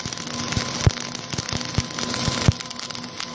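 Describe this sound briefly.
MIG (gas metal arc) welding arc on steel plate, crackling and frying steadily with frequent irregular sharp pops as the wire feeds in to fill a 10 mm gap.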